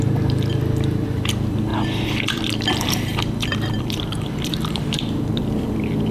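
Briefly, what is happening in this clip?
Eating a bowl of mac and cheese: a spoon clinks against the bowl now and then with short ringing taps, amid soft chewing and mouth sounds, over a steady low hum.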